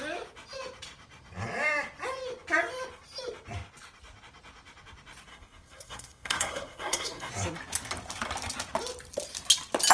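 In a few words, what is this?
dog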